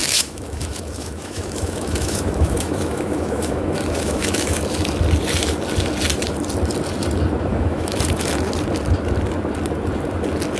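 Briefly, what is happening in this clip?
Clear plastic packets crinkling and crackling as they are handled and shuffled, in irregular bursts.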